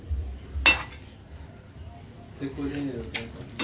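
A spoon stirring thick gravy in a cooking pot, knocking against the pot's side: one sharp clink about a second in and a couple of lighter ones near the end.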